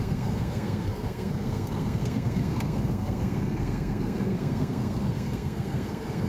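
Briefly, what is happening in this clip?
Car engine and road noise in a slow-moving car, a steady low rumble.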